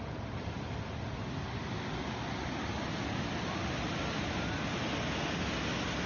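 River water running over shallow rapids in a steady rush, growing a little louder partway through.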